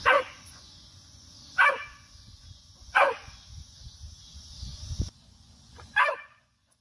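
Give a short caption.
Cocker spaniel barking up into a tree at a cicada: about eleven single sharp barks at uneven intervals, a few of them close together. Behind them runs a steady high drone from cicadas in the tree.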